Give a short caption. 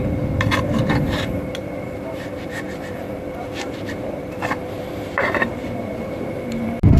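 Stone pestle grinding and rubbing peanut sauce around a stone mortar (ulekan and cobek), with a metal spoon scraping and knocking against the stone, giving a couple of sharp clicks.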